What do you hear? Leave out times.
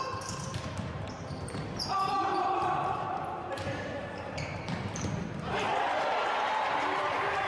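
Live futsal play in a large indoor hall: players and spectators shouting, with the thuds of the ball being kicked and struck on the wooden court.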